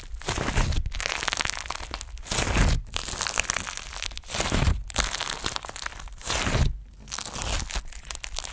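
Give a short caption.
Yellow foam-ball slime (floam) being stretched, folded and squeezed by hand, with crackling and crunching of the foam beads.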